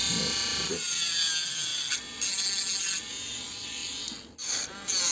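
Small handheld rotary tool with a sanding bit grinding down a metal diecast toy car part that is too long, its motor whine sagging and recovering in pitch as the bit bites. The grinding stops briefly twice.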